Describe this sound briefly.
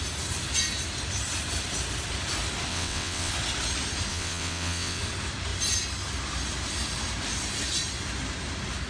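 Freight train of loaded rock hopper cars rolling past: a steady rumble of steel wheels on the rails, with brief high-pitched wheel squeals several times.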